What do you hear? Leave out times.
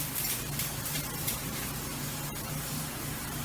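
Pipeline welding-station noise: a steady low machinery hum with a continuous crackling hiss from sparking work on the pipe joint.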